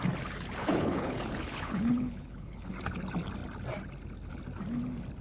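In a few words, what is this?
running water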